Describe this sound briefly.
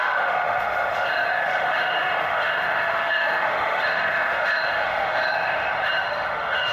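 HO-scale model passenger train running on sectional track: a steady rolling and motor noise.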